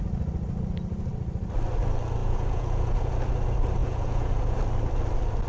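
Motorcycle engine running while riding, with road and wind noise on the bike-mounted camera's microphone. It becomes louder and fuller a little over a second in.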